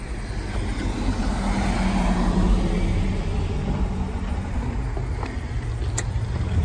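A car passing on the street, its tyre and engine noise rising and fading about one and a half to two and a half seconds in, over a steady low outdoor rumble. A few sharp clicks follow near the end.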